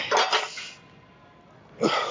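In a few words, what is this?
breathing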